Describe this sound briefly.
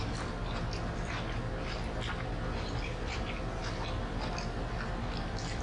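A person chewing a mouthful of food, with many small, irregular mouth clicks and smacks over a steady low background hum.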